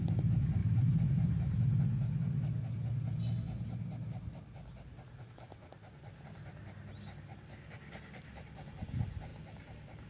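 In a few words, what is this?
dog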